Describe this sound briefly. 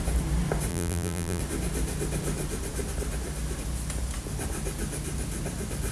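Crayon scratching on paper in quick back-and-forth colouring strokes, coming and going in short stretches, over a low steady hum.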